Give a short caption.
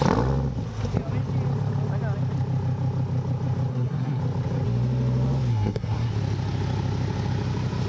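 Sports car engines: a 2017 Acura NSX accelerating away through three upshifts, its pitch climbing and dropping back with each shift.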